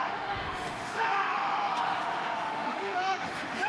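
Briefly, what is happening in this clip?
Several voices in a boxing arena shouting and calling out over one another, with a few sharp thuds of punches landing in an exchange at close range.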